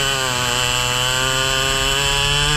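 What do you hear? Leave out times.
Racing kart engine heard onboard at high revs.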